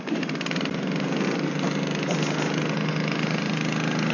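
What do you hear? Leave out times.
Motorized snow tug's small engine running under load as it climbs a snowy slope towing a sled.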